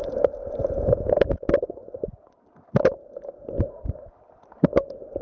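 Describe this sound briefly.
Muffled underwater sound of water moving around a submerged camera: steady churning and gurgling with a constant low hum.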